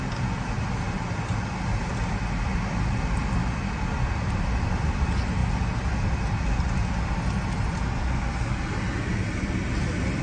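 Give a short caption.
Steady low rumble of car road noise, with no sudden events.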